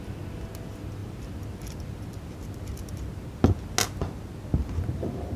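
Small handling clicks and taps of metal tweezers and small 3D-printed plastic model parts on a wooden tabletop: two sharp clicks about three and a half seconds in, then a few lighter taps.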